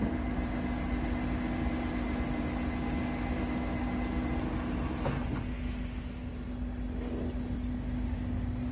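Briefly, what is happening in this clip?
A machine running steadily: a constant motor hum with several steady tones above it.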